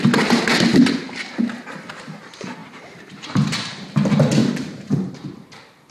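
Belgian Malinois's claws clicking and scrabbling on a slick tile floor as the dog runs after a ball, in two quick bursts, the second about three seconds in.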